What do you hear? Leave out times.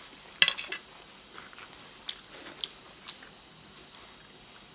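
Two people eating chicken leg pieces and rice by hand.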